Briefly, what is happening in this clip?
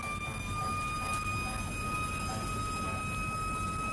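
Fire engine siren heard from inside the cab.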